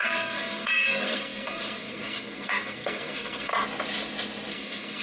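Mushroom pieces being moved by hand in an enamelled cast-iron pot, with about seven sharp knocks against the pot, each ringing briefly, in the first four seconds, over a soft steady sizzle of the mushrooms frying.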